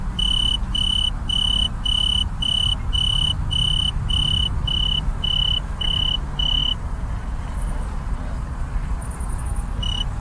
approaching a single tree cricket in the grass until I could see it. Later the cricket moves away, and so did the recordist
(Sony PCM D50, DPA4060)